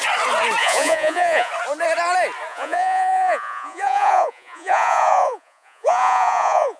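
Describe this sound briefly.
Several wild boar hunters shouting long, wordless hunting calls.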